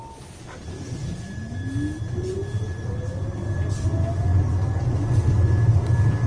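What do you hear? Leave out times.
Siemens Avenio low-floor tram heard from inside the passenger saloon.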